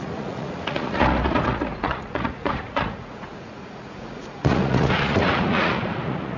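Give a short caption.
Aerial fireworks shells bursting in three volleys.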